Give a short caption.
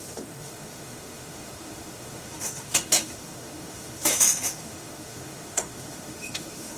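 Chicken skin frying in oil in a frying pan.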